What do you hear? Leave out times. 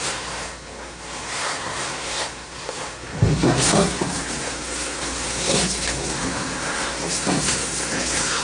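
A wet German Shepherd's soapy coat being scrubbed by hand in a grooming tub.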